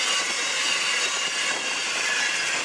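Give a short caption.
Train wagons rolling past, their wheels squealing in many high, wavering tones that slowly slide up and down over a steady rolling rumble.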